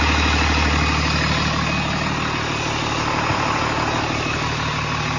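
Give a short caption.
Cummins ISB 6.7-litre inline-six turbo diesel running steadily at idle.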